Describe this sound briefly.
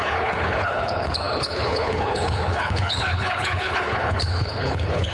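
Live basketball game sound in a gymnasium: a ball bouncing on the hardwood court amid the voices of players and spectators, echoing in the hall.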